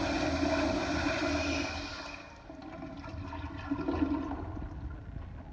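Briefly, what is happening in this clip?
Commercial flushometer toilet flushing.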